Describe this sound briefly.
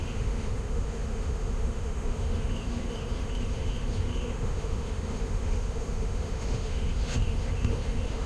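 A honey bee swarm buzzing steadily, heard close up at the clustered swarm on a peach limb.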